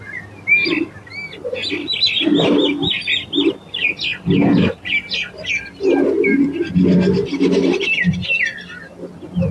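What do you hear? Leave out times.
Birds chirping, many short high chirps through the whole stretch.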